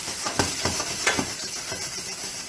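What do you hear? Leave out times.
Beef pieces sizzling in a hot wok with a steady hiss, stirred so that several short scrapes and knocks against the pan come through.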